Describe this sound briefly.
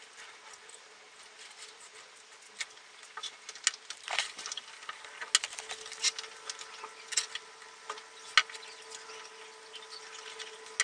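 Pre-cut paper pieces being handled, creased and pressed together while assembling a 3D paper model: faint, irregular crinkles, rustles and small taps.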